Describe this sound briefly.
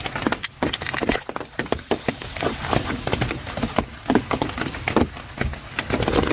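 Heavy rain drumming on a tent, a dense, irregular patter of drops hitting the fabric.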